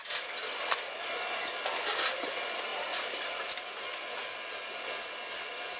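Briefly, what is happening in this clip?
Metalworking noise from work on galvanized sheet metal: a steady scraping, rubbing hiss with many small clicks and knocks scattered through it.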